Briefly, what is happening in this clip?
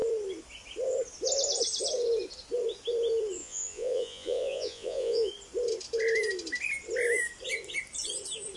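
Wild birdsong.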